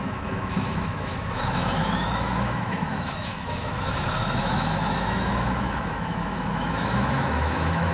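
Clark Michigan 475B wheel loader's diesel engine running hard under load, getting louder about a second in, with a whine that rises and falls in pitch.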